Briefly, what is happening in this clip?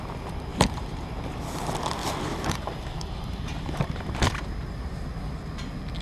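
Handling noise from an action camera being moved and set down on a scooter seat.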